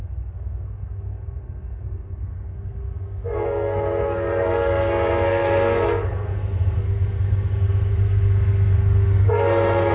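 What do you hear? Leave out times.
Approaching Amtrak Genesis diesel locomotive sounding its multi-tone horn in two long blasts.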